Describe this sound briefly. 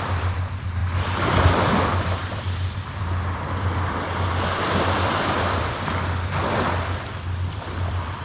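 Small waves breaking and washing up on a sand-and-pebble beach.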